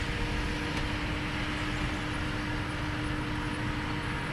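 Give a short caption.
Diesel locomotive idling with a steady rumble and hum.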